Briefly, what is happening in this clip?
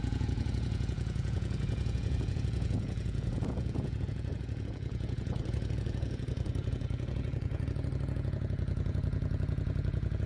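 2017 Ducati Monster 821's L-twin engine idling steadily through an aftermarket Exan exhaust.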